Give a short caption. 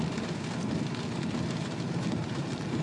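Heavy rain beating on a car's roof and windshield, heard from inside the cabin, with the windshield wipers sweeping at a regular beat.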